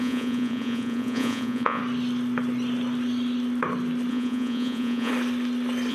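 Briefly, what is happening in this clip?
Chicken adobo sizzling in a nonstick wok while a wooden spoon stirs it, knocking and scraping against the pan at irregular moments. A steady low hum runs underneath throughout.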